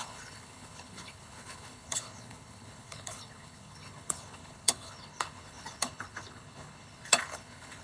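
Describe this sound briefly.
Spoon and spatula clicking and knocking against a nonstick frying pan of mushrooms cooking in oyster sauce.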